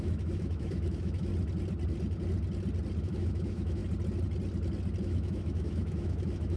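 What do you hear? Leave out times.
Spartan Executive's Pratt & Whitney R-985 Wasp Junior nine-cylinder radial engine idling steadily on the ground after start-up.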